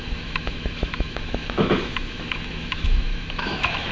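Handling noise from a plush toy being turned in the hands close to the microphone: scattered light clicks and brief soft rustles, with a louder rustle near the end.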